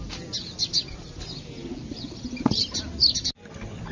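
Small birds chirping in short high notes over a low murmur of outdoor voices, with one sharp knock about two and a half seconds in and a brief dropout near the end.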